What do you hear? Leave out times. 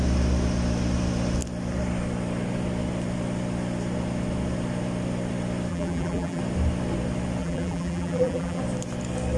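Aquarium air pump humming steadily, with faint bubbling from the air line and sponge filter.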